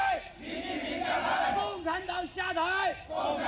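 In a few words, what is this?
crowd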